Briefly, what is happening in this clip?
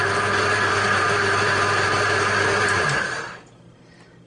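Vitamix 750 Professional Series blender motor running with water churning in the jar.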